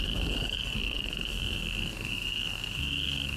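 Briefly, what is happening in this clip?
Night ambience.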